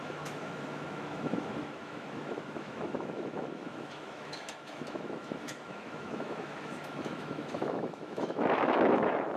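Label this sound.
wind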